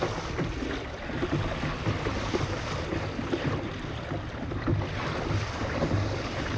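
Strong wind buffeting the microphone over rough sea, with waves washing against a kayak; a steady rumbling noise.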